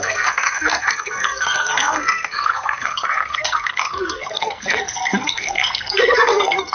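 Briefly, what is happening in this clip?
A net packed with live milkfish thrashing and splashing at the water's surface, a dense continuous crackle of small splashes and slaps, with people's voices in among it.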